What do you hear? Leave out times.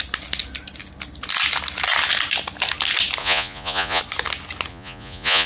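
Foil wrapper of a Magic: The Gathering Commander Legends collector booster pack crinkling and crackling as it is torn open and peeled back by hand. There are two long bouts of rustling.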